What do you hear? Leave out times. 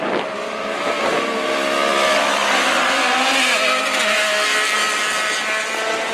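Several side-by-side UTV race cars racing on a dirt short course. Their engines rev hard, with the pitch rising and falling as they accelerate and shift.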